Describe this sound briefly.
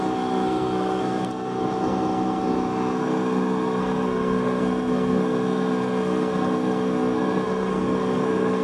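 Small tiller-steered outboard motor running as it pushes a small aluminium boat across the lake, with wind and water noise.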